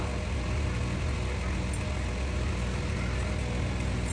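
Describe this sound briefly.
A steady low mechanical hum.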